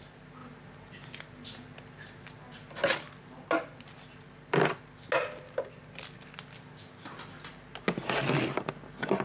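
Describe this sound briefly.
The cables and plastic connectors of a Cougar CMD 500W semi-modular power supply rattling, clicking and rustling as they are handled and sorted. The noise comes in irregular spells, with a few sharp single clicks.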